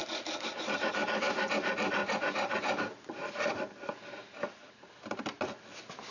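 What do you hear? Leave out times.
Hand sanding and filing of hardened epoxy putty on a mahogany table leg: quick back-and-forth rubbing strokes in runs with short pauses.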